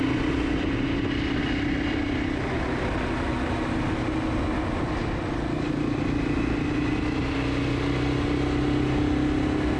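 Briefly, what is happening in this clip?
Yamaha TW200's single-cylinder four-stroke engine running steadily while riding, its pitch shifting up and down slightly several times as the speed and throttle change.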